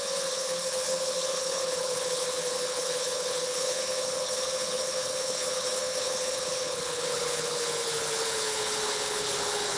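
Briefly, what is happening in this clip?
Six-motor hexacopter's brushless motors (Multistar Elite 2204/2300KV) and Gemfan three-blade props whining steadily, heard from the onboard camera over rushing air.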